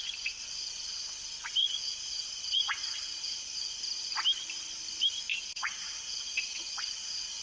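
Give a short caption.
Night chorus of insects and frogs: a steady high insect trill, with short chirps and quick falling calls scattered throughout.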